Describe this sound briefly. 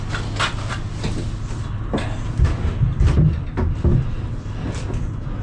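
A dishwasher being lifted and pushed into place in a kitchen cabinet opening: a run of irregular knocks, bumps and scrapes of the appliance against the cabinet boxes.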